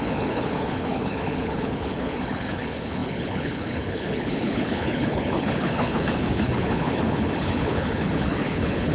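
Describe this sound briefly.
CSX mixed freight train cars rolling steadily past over the grade crossing: a continuous wheel-on-rail rumble with clickety-clack as the wheels cross the rail joints.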